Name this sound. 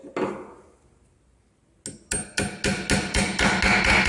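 hammer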